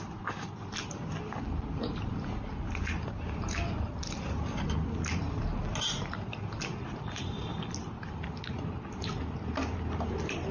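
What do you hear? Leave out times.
Close-miked chewing and biting of puri scooped with ghugni (yellow pea curry): a dense run of small sharp mouth clicks and wet smacks.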